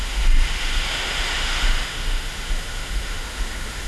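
Wind buffeting the microphone with a gusty low rumble, over the soft hiss of small sea waves washing in. The hiss swells about a second in.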